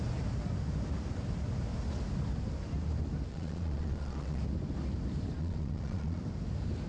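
Wind buffeting the microphone over the steady rush of water from a motor yacht under way.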